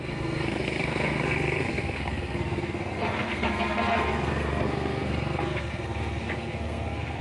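A motor vehicle engine running steadily, with a brief pitched, horn-like sound about three seconds in. The sound cuts out for a moment at the very start.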